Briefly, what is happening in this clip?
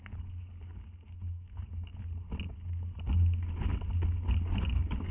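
Mountain bike rolling down a loose dirt trail, heard through a bike-mounted camera: a low rumble of wind and tyres on loose ground, with rattles and clacks of the bike over rough ground.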